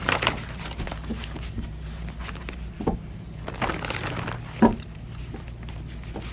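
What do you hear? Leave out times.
Tarot cards shuffled and handled by hand: irregular papery rustling with a few sharper card snaps.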